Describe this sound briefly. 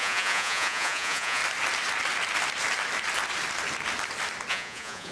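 Audience applauding.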